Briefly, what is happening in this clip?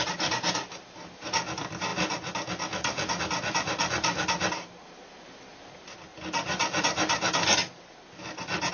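Small round rasp filing the corners of square window openings in a thin metal sheet clamped in a vise.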